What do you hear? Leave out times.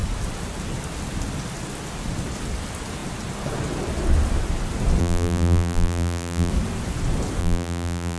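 Steady rain with two rolls of thunder.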